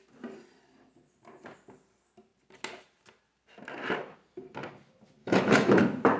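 Wooden drawer of a TV stand sliding open and shut, with objects inside shifted about by hand. The loudest stretch of wooden sliding and knocking comes a little past halfway.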